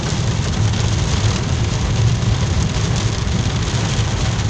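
Storm rain hitting a car's windscreen and roof, heard from inside the cabin over the steady low rumble of the car driving on the wet road.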